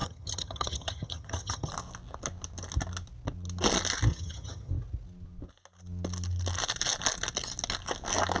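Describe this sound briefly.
Foil wrappers of Bowman Chrome trading-card packs being torn open and crinkled by hand: crackly rustling in uneven bursts.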